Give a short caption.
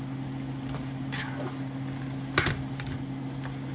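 Stir-frying in a nonstick frying pan: food sizzles while a utensil scrapes and taps irregularly against the pan, the taps being the loudest sounds.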